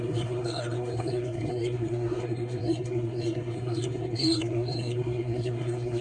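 Chicks peeping during hatching: a quick series of short, high peeps that fall in pitch, two or three a second, over a steady low hum.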